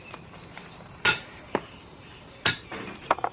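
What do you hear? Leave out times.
Cleaver chopping on a round wooden chopping block.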